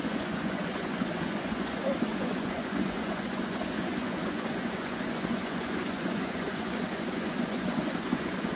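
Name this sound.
running water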